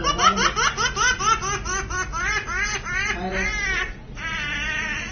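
Young child screaming and crying while restrained for removal of a foreign body from the nose: a fast run of short, high-pitched cries, about four or five a second, then one long wavering wail near the end.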